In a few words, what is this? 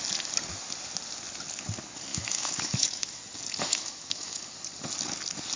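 campfire being doused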